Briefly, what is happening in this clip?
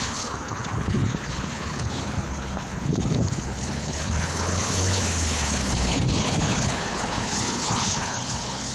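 BMX bike rolling over wet pavement: a steady hiss of tyres on the wet surface with wind rushing over the microphone, and a few dull knocks as the bike jolts over bumps.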